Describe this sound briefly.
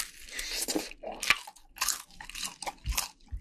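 Crunching and chewing of crispy Korean fried chicken, with dense quick crackles as the fried skin breaks between the teeth and a few louder bursts of crunching.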